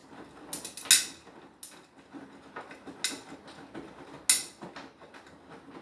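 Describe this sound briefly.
Beko WTK104121W washing machine drum turning a load during its Anti Allergy cycle.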